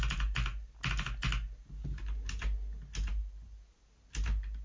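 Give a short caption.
Typing on a computer keyboard.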